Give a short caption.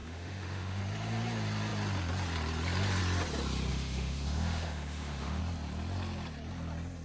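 TVS Apache RTR 200's single-cylinder engine revving under load as the motorcycle pulls up a muddy, rocky track.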